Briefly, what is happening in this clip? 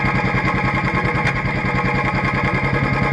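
Motorcycle engine idling close by, loud and steady, with an even rapid pulse.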